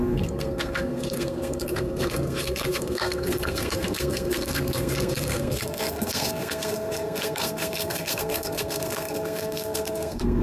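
Wooden spoon stirring a wet mixture of chopped shrimp, crab sticks, chives and raw egg in a ceramic bowl: faint, irregular squelches and clicks.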